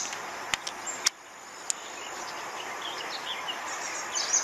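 A few sharp plastic clicks from a Quantum Accurist baitcasting reel in the first two seconds as its side cover is snapped back into place, over a steady outdoor hiss. Short high chirps come in later, around the middle to near the end.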